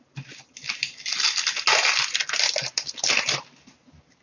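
A trading-card pack wrapper being torn open and crinkled by hand. The crackling starts about half a second in, is loudest in the middle, and stops shortly before the end.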